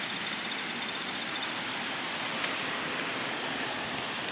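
Steady rushing of a small mountain stream pouring over and between rocks.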